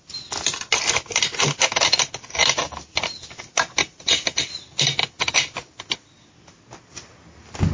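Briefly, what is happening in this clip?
Steel bolts clicking and clinking against the intake pipe's metal flange as they are pushed through its bolt holes.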